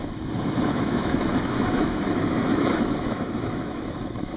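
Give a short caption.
Snowboard riding down a groomed slope.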